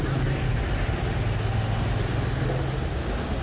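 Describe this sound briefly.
Street traffic.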